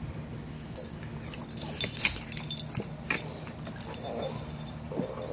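A Chihuahua and a Mastiff play-fighting: collar tags jingling and clinking in scattered bursts, with mouthing and scuffling sounds.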